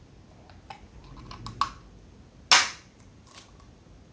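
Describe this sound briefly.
A plastic water bottle being handled, with scattered sharp crackles and clicks.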